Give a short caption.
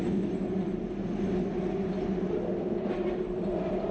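SEPTA Market-Frankford Line M4 subway train running into an elevated station: a steady rumble.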